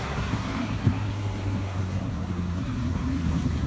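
Road traffic: a steady motor-vehicle rumble that builds louder near the end, as a vehicle draws closer.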